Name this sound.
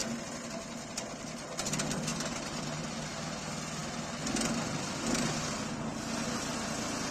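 wood chipper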